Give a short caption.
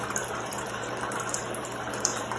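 Small tabletop cascading rock fountain: water trickling and splashing down its tiers over the steady low hum of its electric pump.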